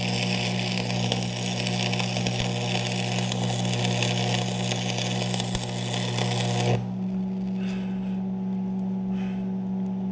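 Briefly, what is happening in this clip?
Stick (arc) welding a steel plate onto an implement frame.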